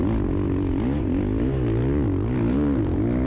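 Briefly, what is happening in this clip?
Husqvarna motocross bike's engine revving up and down continuously while ridden hard, its pitch rising and falling with each burst of throttle and shift.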